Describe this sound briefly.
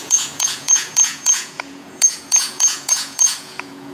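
Metal hammer tapping rapidly on shale to split it open.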